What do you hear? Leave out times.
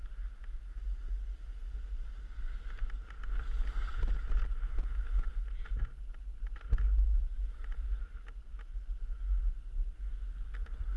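Wind buffeting the microphone of a helmet camera as a skier descends, with the skis scraping over snow and scattered sharp knocks as they hit bumps and ruts.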